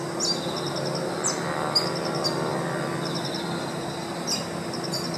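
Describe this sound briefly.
Small birds chirping and trilling: short, high-pitched notes and quick pulsed trills repeated throughout, over a steady low hum.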